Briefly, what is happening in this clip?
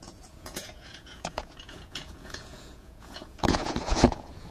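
Metal laryngoscope blades and handle clinking and clicking as they are handled.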